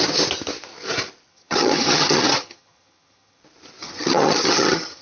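Rustling and scraping handling noises in three short bursts as a cardboard box and the items in it are moved about.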